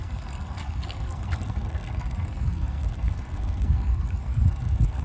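Liquid poured in a stream from an aluminium pot into a metal bowl, splashing and foaming; the liquid is a boiled herbal medicine. A low, uneven wind rumble on the microphone is the loudest sound.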